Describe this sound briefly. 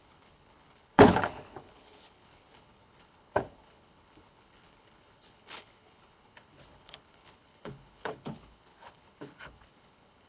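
Heavy blows on wood.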